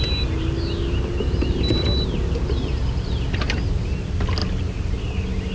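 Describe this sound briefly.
Small birds chirping and singing along the shore, a steady run of quick high notes over a low, even background rumble.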